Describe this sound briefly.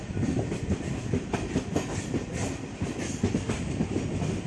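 Passenger train running, heard from on board: a steady rumble of the coaches with wheels clattering over the track in many irregular clacks and knocks.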